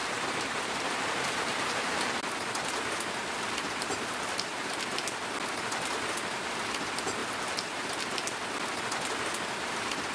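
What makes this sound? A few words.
hammer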